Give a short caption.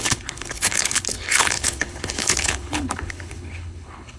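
Foil Pokémon Celebrations booster pack wrapper being torn open and crinkled in the hands.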